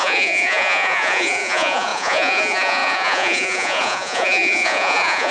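Crowd of mikoshi bearers chanting the traditional 'wasshoi, wasshoi' in unison as they carry a portable Shinto shrine, many voices shouting in a steady repeating rhythm.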